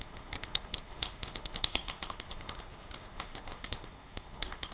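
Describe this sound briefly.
Computer keyboard typing: runs of quick keystrokes with short pauses between them.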